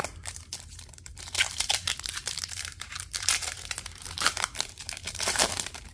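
Foil trading-card pack wrapper crinkling and tearing as it is ripped open by hand, with sharp, irregular crackles throughout.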